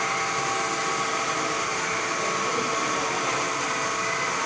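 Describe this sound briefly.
Motor-driven solar charkha (spinning machine) running, a steady mechanical whir with several constant hum tones from its motor and spindles. It starts abruptly a moment in and holds at one level.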